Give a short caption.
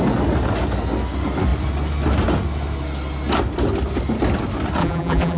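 CNG engine of a Mack LEU garbage truck running while the hydraulic tipper on its carry can lifts and dumps a trash cart, with repeated clanks and rattles of the cart and falling trash. The engine note rises while the tipper works.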